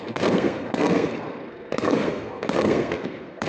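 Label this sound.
fireworks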